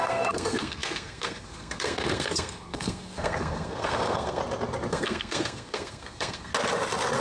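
Skateboard on concrete: wheels rolling with a run of sharp clacks and impacts from the board being popped and landed, the loudest crack about six and a half seconds in.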